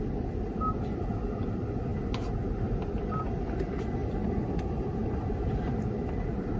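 Short, high touch-confirmation beeps from the Kia Stinger's infotainment touchscreen as menu items are tapped, two of them about two and a half seconds apart, over a steady low background hum.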